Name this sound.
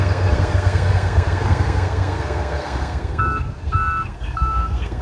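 reversing alarm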